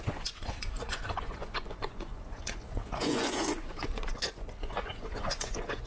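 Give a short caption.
Close-up eating sounds of wide glass noodles in spicy broth: wet chewing and mouth smacks.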